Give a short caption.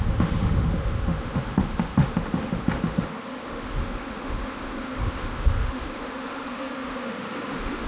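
A honey bee swarm buzzing steadily, a constant hum throughout, with a few low thuds and rumbles.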